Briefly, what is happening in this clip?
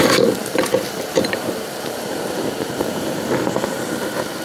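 Glitter burning around a red-hot nickel ball in a stainless steel bowl.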